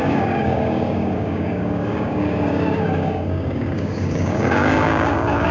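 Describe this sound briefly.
Motorcycle engine held at high revs for a burnout, the revs rising and falling over and over while the spinning rear tire hisses and squeals on the asphalt.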